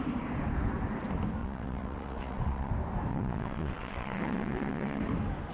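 Road traffic passing, a steady rushing and rumble that swells twice as vehicles go by, with wind buffeting the microphone.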